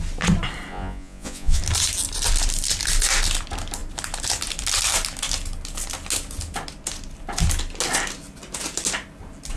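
Foil hockey card pack wrapper crinkling and tearing open as it is handled, in irregular crackles that are loudest around three and four and a half seconds in.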